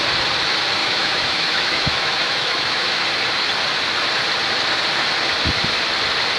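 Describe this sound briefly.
Heavy rain falling steadily, a constant hiss.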